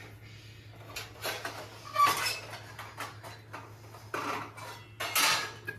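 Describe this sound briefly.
Scattered clinks and taps of a small metal paan box and its lids and containers being opened and handled.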